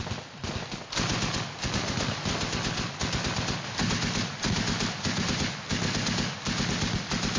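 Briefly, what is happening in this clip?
Gunfire from assault rifles and a belt-fed machine gun in a live-fire squad drill.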